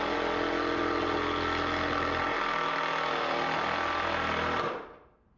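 Cordless drill driving a long screw up through a pine board into the ceiling. The motor runs steadily for about five seconds, then stops.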